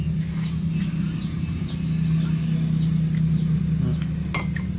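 A steady low hum, with faint short chirps that fall in pitch, typical of small birds, and two light clinks near the end.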